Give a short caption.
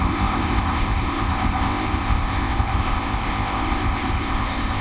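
Single Rolls-Royce Viper turbojet of a BAC Strikemaster running steadily, heard from inside the cockpit as a constant loud rush.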